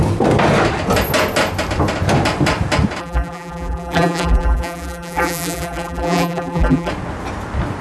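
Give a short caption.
A loose bare steel car fender being handled and set into place against the body: sheet metal scraping and knocking.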